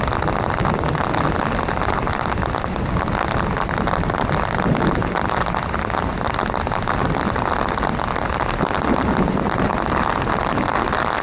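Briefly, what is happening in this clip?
Rain falling on an umbrella overhead, a dense steady ticking throughout. Two low thunder rumbles break in.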